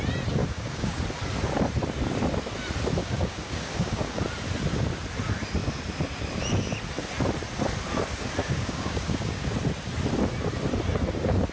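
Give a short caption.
Heavy wind buffeting the microphone over lake surf, with big waves breaking on the beach. The noise is loud and unbroken and rises and falls in gusts.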